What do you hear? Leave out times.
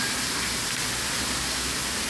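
Steady rushing hiss of outdoor background noise.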